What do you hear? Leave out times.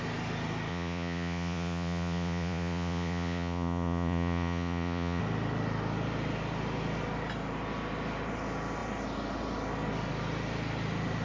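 Portable board edger running steadily, its engine and spinning saw blades making a loud, even drone with a thin whine on top.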